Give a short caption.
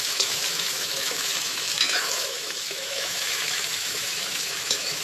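Taro corm and potato chunks shallow-frying in mustard oil in a metal kadhai: a steady sizzle, with a metal ladle scraping and clicking against the pan as they are stirred.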